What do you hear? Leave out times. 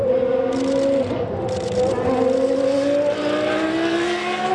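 Group C prototype race car engine running hard on track.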